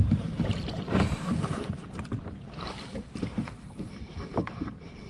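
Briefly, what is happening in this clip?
Plastic sit-on-top kayak being launched and boarded in shallow water: water splashing and sloshing around the hull, with irregular knocks and paddle movements.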